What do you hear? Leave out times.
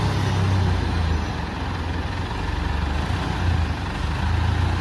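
Godrej forklift's engine running as it drives carrying a stack of plywood sheets, its low rumble rising and falling.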